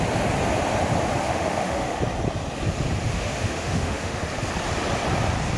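Small waves breaking and washing up on a sandy beach in a steady wash of surf, with wind rumbling on the microphone.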